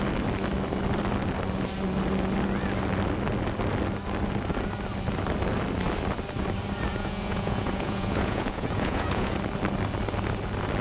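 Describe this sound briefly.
Small camera drone's propellers and motors buzzing steadily up close, with a held hum.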